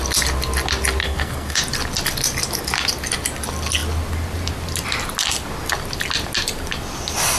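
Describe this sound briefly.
Close-miked chewing and biting of garlic-butter sautéed sea snails.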